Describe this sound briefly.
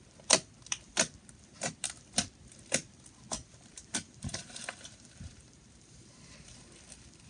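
Slime being stretched and kneaded by hand, giving faint, irregular small clicks and pops.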